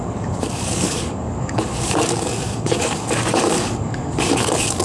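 Boots stepping and scuffing on a concrete driveway, with a few sharp knocks (the loudest about two and three and a half seconds in) as a hula hoop is kicked at and hits the ground, amid short bursts of hiss.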